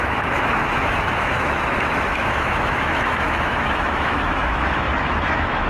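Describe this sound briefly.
Steady, even background rush of road traffic, with no distinct sounds standing out.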